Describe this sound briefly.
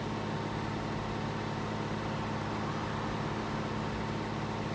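Scania L113CRL bus's rear-mounted 11-litre six-cylinder diesel idling steadily, heard from inside the passenger saloon, with an even low drone and a faint steady whine that do not change in pitch.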